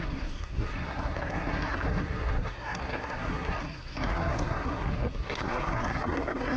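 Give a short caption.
Wind buffeting the microphone of a camera on a mountain bike descending a dirt singletrack, with the tyres rolling over the dirt and the bike rattling over bumps.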